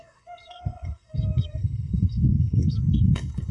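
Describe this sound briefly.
Long-tailed shrike nestlings in the nest with a parent coming in to feed them: soft rustles and thuds close by, with thin high chirps and short calls.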